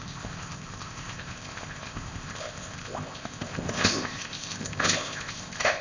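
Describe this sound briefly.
Water trickling and splashing as a hooked catfish struggles at the surface of shallow water.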